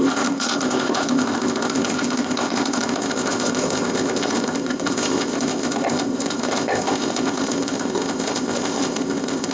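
A few faint clicks and taps of small screws and a clear plastic terminal cover being fitted to the back of a power inverter, over a steady hum.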